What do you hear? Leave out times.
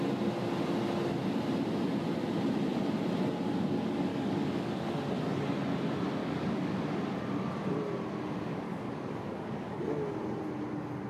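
Lamborghini Aventador LP700-4's V12 engine pulling at high motorway speed, heard from inside the cabin under heavy wind and tyre noise; its note climbs slowly.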